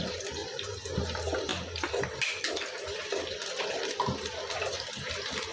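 Hot oil in a frying pan sizzling steadily with many small crackles as red chilli sauce is poured in over ginger-garlic and other sauces.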